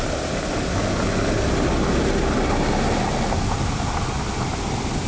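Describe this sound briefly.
Quadcopter in flight.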